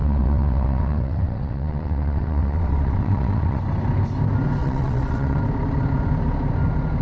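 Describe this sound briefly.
FDNY fire engine's diesel running as it backs into its firehouse bay.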